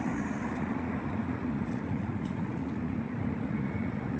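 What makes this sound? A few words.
tram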